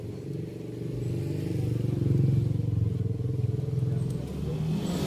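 A motor vehicle's engine running close by, growing louder to a peak about halfway through and then easing off.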